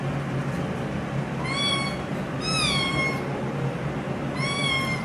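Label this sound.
kitten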